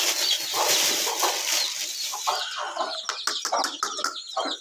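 A plastic feed bag rustling, then a mother hen clucking repeatedly beside her chicks, with faint chick peeps and a few sharp ticks about three to four seconds in.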